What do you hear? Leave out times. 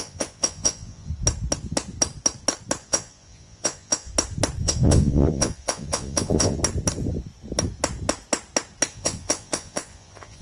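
Hammer striking a grommet-setting punch to set grommets through vinyl tarp on a wood block.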